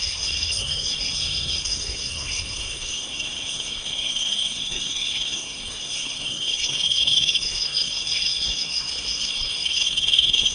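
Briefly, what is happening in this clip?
Night-time woodland sounds picked up by a trail camera's microphone.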